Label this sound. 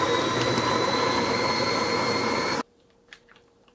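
food processor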